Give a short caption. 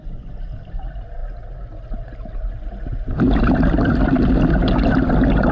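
Scuba diver breathing through a regulator.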